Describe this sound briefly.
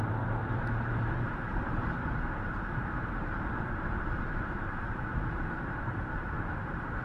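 Car driving at highway speed, heard from inside the cabin: steady tyre and road noise.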